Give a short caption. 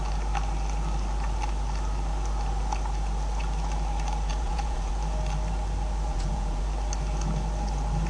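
Beavers chewing and crunching scattered grain feed: many small irregular clicks over a steady low electrical hum.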